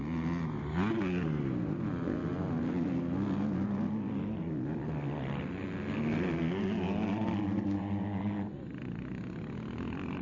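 Several motocross dirt bikes racing, their engines revving with pitch repeatedly climbing and dropping as riders accelerate and shift. Somewhat quieter for the last couple of seconds.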